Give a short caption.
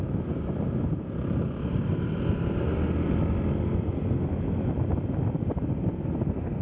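Riding noise from a Honda ADV 160 scooter on the move: the engine running steadily under a continuous rush of wind over the microphone.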